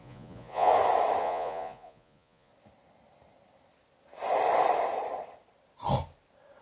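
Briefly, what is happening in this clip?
A sleeping man breathing heavily.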